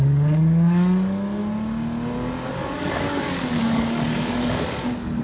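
2010 Ford Mustang's 4.0 L V6 with the muffler deleted and straight pipes fitted, accelerating under light throttle, heard from inside the cabin. The exhaust note climbs steadily for about three seconds, then dips and levels off.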